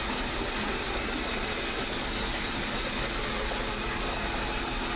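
Battery-powered Mould King QJ brick model locomotive with two electric motors running steadily around a circle of plastic track, heard as a faint, even hiss of motors and wheels.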